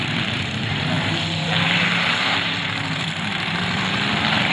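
Several demolition derby cars' engines revving hard together, their pitches rising and falling against each other, over a steady rushing noise.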